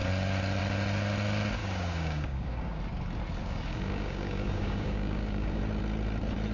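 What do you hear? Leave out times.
Dune buggy engine running under way.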